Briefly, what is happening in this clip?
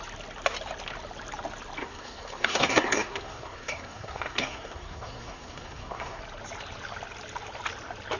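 Shallow rocky stream trickling while metal pots, bowls and a colander are rinsed in it, with scattered clanks of the metal dishes.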